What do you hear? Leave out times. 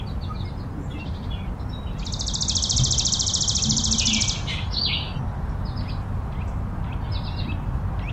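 Small songbirds calling at a winter feeder.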